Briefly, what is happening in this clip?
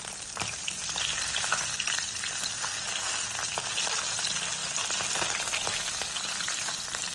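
Small turmeric-coated whole fish frying in hot oil in a stainless steel kadai, a steady sizzle and crackle of spitting oil, with the scrape and tap of a spatula turning the fish.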